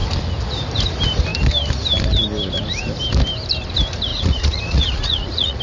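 Caged towa-towa finches (chestnut-bellied seed finches) singing in a contest: a fast run of short, curved, whistled chirps, several a second, with scattered sharp knocks.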